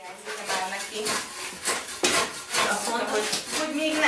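Hand scrapers scraping old plaster off a wall: repeated irregular scratchy strokes, fading in at the start.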